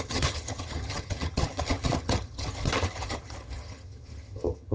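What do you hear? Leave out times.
Plastic bubble wrap being handled and crinkled, with about eight sharp pops at irregular intervals as single bubbles burst. Between the pops there is a continuous crackling rustle of the plastic.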